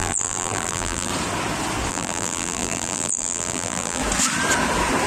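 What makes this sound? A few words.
bird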